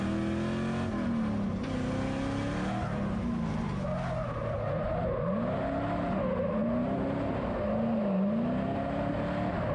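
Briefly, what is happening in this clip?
Chevrolet LM7 5.3-litre LS V8 in a Mazda FC RX-7, heard from inside the cabin, revving up and down over and over as the car is driven hard around the track.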